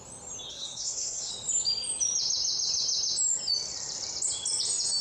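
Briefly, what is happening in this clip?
Green bee-eaters calling: short, high, rapidly trilled notes repeated in busy clusters, with a few downward-sliding chirps.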